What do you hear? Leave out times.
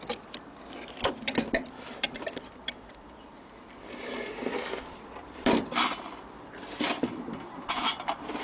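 Irregular metallic clicks, taps and knocks as the parts of an antique French slate and marble mantel clock are handled on a wooden table.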